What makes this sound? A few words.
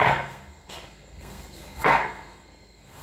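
cleaver chopping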